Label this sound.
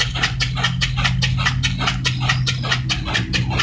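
steam engine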